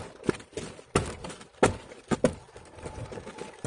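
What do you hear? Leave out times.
Sickle hacking at the stalks of a young fan palm: a run of sharp chopping strikes.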